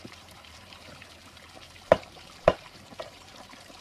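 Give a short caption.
Water pouring and trickling steadily from a spout onto stones.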